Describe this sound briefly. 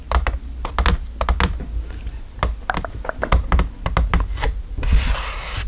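Fingernails tapping and scratching on a plastic milk bottle held right at the microphone.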